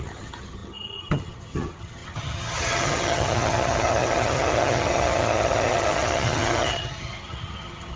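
A few light thuds, then a machine whirring steadily for about four and a half seconds, starting about two and a half seconds in and cutting off sharply.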